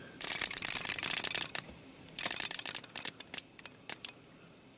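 Mechanical flip clock being advanced by hand with its setting dial, its number leaves flipping over in quick succession: a fast run of clicks about half a second in, another around the three-second mark, then a few separate clicks that slow and stop.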